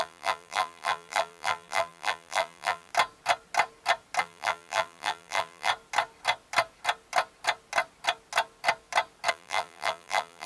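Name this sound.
ticking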